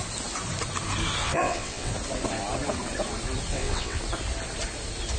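A dog barks once, a single short loud bark about one and a half seconds in, over faint outdoor background.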